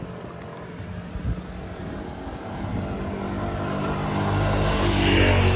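Motor scooter coming along the street and passing close by, its engine note growing steadily louder to a peak about five and a half seconds in.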